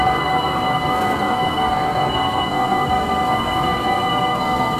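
Dutch level crossing warning bell ringing steadily in rapid, even strokes, signalling an approaching train while the barriers are down.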